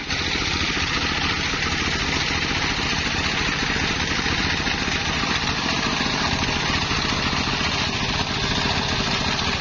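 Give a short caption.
Homemade table circular saw, belt-driven by a stationary diesel engine, running steadily while its blade cuts lengthwise through waru (sea hibiscus) logs and slabs. The engine's steady running sits under the continuous hiss of the blade in the wood.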